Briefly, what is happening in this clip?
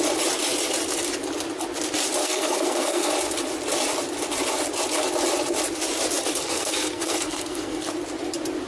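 Light clicks, taps and plastic-bag crinkling as small carburettor parts are handled and fitted at a workbench, over a steady low hum.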